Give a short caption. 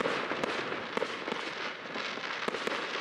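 Fireworks display.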